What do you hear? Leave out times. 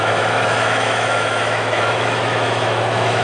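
Tigercat 718E wheeled feller buncher's diesel engine running steadily as the machine drives and turns.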